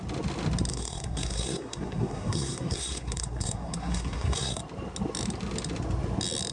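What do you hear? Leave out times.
Trolling reel being cranked continuously, its gears and clicker ratcheting rapidly as a hooked fish is reeled in, over a low rumble.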